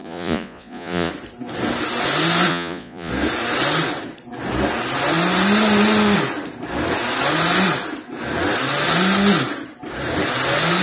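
Vitamix blender blending a thick green smoothie, its motor surging over and over, the hum rising, holding and falling with each surge.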